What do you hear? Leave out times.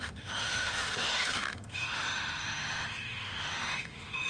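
Axial Ryft RC rock crawler's electric motor and geared drivetrain whining in stop-start bursts as it crawls over rocks, with scrapes and knocks from the rig against the rock.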